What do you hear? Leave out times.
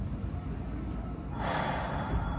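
A tram stands at the platform.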